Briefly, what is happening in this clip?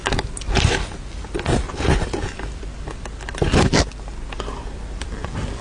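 Durian being handled and eaten close to the microphone: a string of sharp clicks, crackles and tearing noises at irregular intervals.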